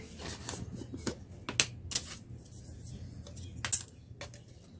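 Scattered sharp clicks and light scrapes from handling cans of silicone mold rubber and a wooden craft stick used to stir them, the loudest about one and a half seconds in and again about three and a half seconds in.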